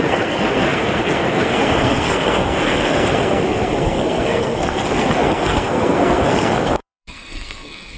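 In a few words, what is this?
surf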